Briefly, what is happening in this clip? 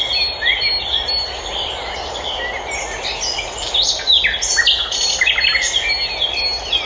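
Several songbirds chirping and trilling over a steady background rush of outdoor noise.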